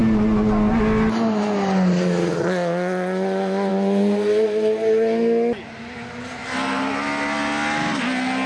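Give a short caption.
Peugeot 208 R2 rally car's four-cylinder engine running at high revs. The pitch holds, dips briefly at each gear change and climbs again, heard from inside the cockpit.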